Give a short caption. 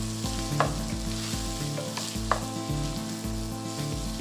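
Moong dal and ground spices sizzling in oil in a stainless steel pot while a wooden spatula stirs them, with a few sharp knocks of the spatula against the pot. This is the stage of frying the spices until their raw smell is gone.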